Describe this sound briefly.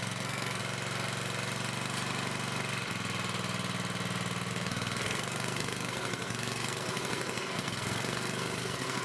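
Single-cylinder 5 hp Briggs & Stratton generator engine on its first start after a carburetor rebuild.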